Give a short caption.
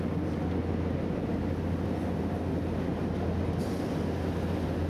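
Boat engine running at a steady pace, a constant low drone heard from on board, with the rush of water and air around it.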